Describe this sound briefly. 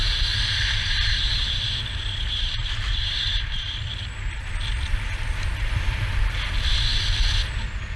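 Skis sliding and scraping over packed snow, with wind buffeting the microphone.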